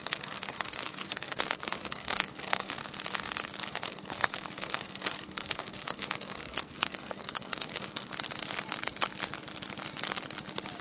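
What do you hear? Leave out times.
Steady rain pattering, a dense crackle of many small drops, with a low steady hum underneath.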